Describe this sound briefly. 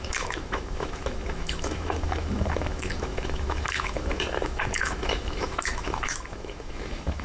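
Close-miked chewing of fufu and peanut soup, with wet mouth sounds and irregular sharp lip smacks.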